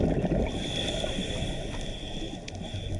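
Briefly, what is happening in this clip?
Scuba diver breathing through a regulator, heard underwater through the camera housing: each inhale is a hiss with a faint high whistle, each exhale a low bubbling rush, about five breaths in a slow, even rhythm.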